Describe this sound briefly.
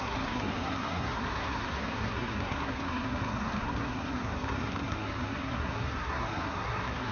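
Scania G480 truck's six-cylinder diesel engine idling steadily.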